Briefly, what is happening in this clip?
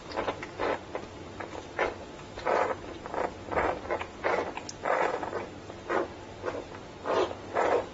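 Newborn Irish Setter puppies suckling at their mother.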